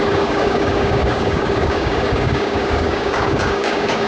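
Steady background rumble with a constant hum; about three seconds in, five quick scratches of a pencil stroking across drawing paper.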